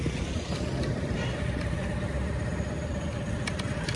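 Motorcycle engine running while riding, under a heavy rumble of wind and road noise on the microphone, with a faint steady whine through it. A few sharp clicks come near the end.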